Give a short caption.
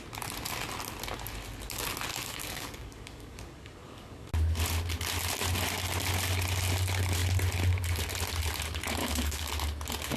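Plastic instant-ramen packet crinkling and rustling as it is handled, in bursts with sharp crackles.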